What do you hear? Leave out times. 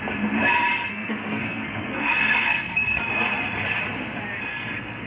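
Passenger train moving off, heard from inside the coach: steady rumble of the wheels on the rails.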